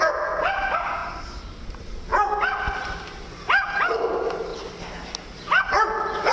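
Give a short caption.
Dogs barking in quick runs of short, sharp barks while playing.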